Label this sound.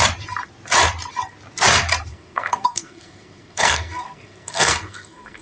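vegetable chopping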